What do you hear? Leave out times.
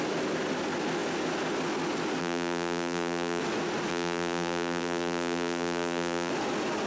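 Food-processing machinery running with a steady, unchanging mechanical drone and a fast, fine rattle.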